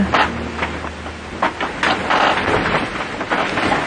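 Handling noise from a camera being moved about: a low steady rumble for about two and a half seconds, two sharp knocks and a short rustle.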